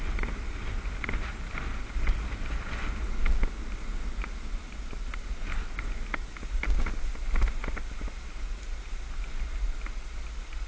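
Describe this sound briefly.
Wind buffeting the microphone of a helmet-mounted GoPro on a moving road bike: a steady low rumble with a hiss of air and tyre noise over it, broken by scattered short clicks and knocks from bumps in the path.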